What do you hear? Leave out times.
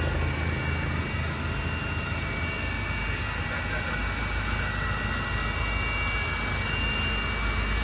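Helicopter engine and rotor noise heard from inside the cabin in flight: a steady, loud drone with a thin high whine over it.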